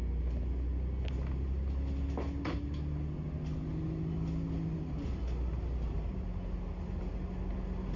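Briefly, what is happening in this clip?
Bus engine running with a heavy road rumble, heard from inside the bus.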